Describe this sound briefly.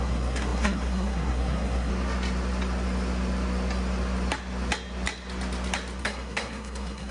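A steady low machine hum.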